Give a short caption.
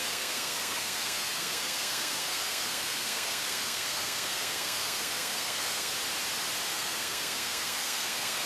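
Korean 75-tonne-thrust kerosene–liquid oxygen rocket engine firing at steady thrust on a test stand: a loud, unbroken rushing noise, heavy in hiss, that holds the same level throughout.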